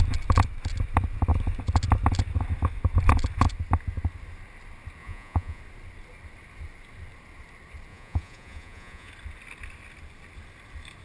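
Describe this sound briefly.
Mountain bike descending a rough, wet, rocky trail: a continuous clatter of knocks and rattles from the bike and tyres over rock, over a low rumble.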